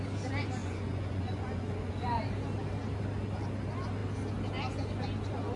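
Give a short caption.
Railway station ambience under a large trainshed.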